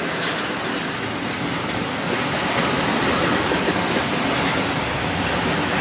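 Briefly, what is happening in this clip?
Double-stack container train's well cars rolling past, with steel wheels running steadily on the rails.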